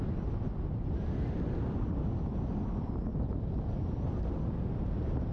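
Wind buffeting the microphone of a camera on a moving bicycle: a loud, steady, low rushing noise.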